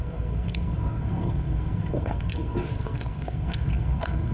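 Metal spoon scraping and clinking against a kadhai while stirring macaroni to mix in the masala: irregular short clicks and scrapes over a low steady hum.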